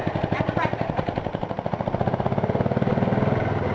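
Buell motorcycle engine running as the bike pulls away and rides off down a gravel driveway, its exhaust a rapid, even chugging.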